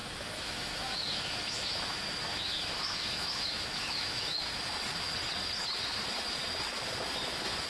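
Outdoor ambience: scattered short bird chirps over a steady hiss, with a thin, steady high tone throughout.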